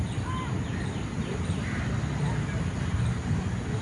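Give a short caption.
Outdoor ambience.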